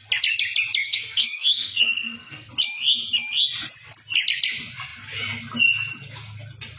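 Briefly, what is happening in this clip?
Oriental magpie-robin singing loudly in rapid bursts of varied whistles, trills and chirps, packed with mimicked phrases, with short pauses between bursts.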